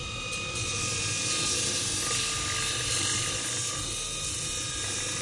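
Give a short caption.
Belt grinder grinding a chrome-plated steel motorcycle part, a steady high hiss of abrasive belt on metal.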